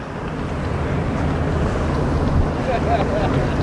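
Steady wind on the microphone over choppy sea water lapping against a kayak.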